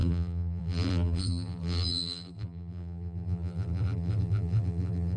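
Hermetic compressor of a True T-23F reach-in freezer running with a steady hum that the technician calls a little loud, suspecting liquid flood-back or a compressor starting to fail. Metal panel handling and scraping with a squeak in the first couple of seconds, then a fast, even rattle over the hum from about halfway in.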